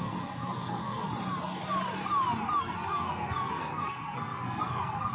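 Ambulance siren sounding in quick repeating falling sweeps, about two and a half a second, over a steady hiss of traffic in floodwater. It cuts off suddenly near the end.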